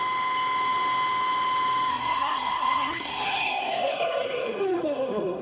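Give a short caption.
Haas TL4 CNC lathe spindle drive whining steadily at 250 RPM.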